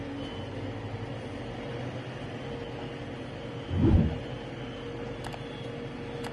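JCB 3DX backhoe loader's diesel engine running as the machine drives, heard inside the cab, with a steady whine throughout. About three and a half seconds in there is a brief, louder low thud.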